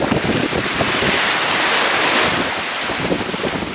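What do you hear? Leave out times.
Seawater rushing and splashing along the hull of a sailboat under way, with wind buffeting the microphone.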